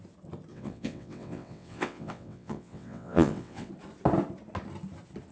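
Cardboard box being opened and handled on a wooden table: a string of clicks and knocks, with two louder thumps about three and four seconds in as the box is tipped over, then a scraping rustle near the end as the inner box slides out.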